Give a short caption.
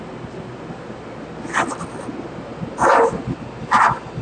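Mechanical pencil drawn along a drafting triangle on paper.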